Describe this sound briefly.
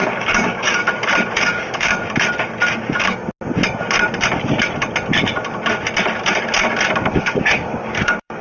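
Sewer inspection camera's push cable and reel being fed slowly down a drain vent, making irregular clicking and rattling.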